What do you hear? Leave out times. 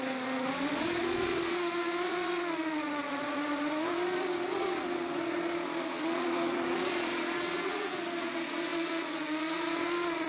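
An FPV freestyle quadcopter's brushless motors and propellers whine, heard close through the onboard camera's microphone. The pitch wavers up and down continuously with the throttle.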